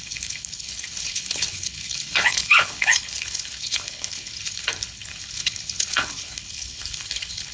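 Thick-cut bacon sizzling and popping steadily on a Blackstone flat-top griddle. A dog gives a few short, high cries about two and a half seconds in, and once more near the end.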